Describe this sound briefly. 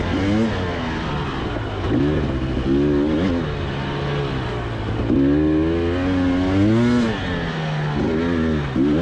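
Two-stroke Husqvarna TE300i dirt bike engine being ridden on a trail, revving up and down over and over, its pitch rising and falling with the throttle and gear changes.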